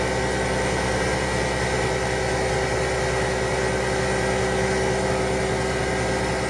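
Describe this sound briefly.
Small lathe running steadily, its motor giving a constant hum with a high whine as the pen section spins.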